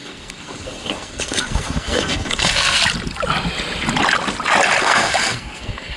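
Water splashing and swishing as a peacock bass is lowered into the river and released beside the boat, in two rough bursts.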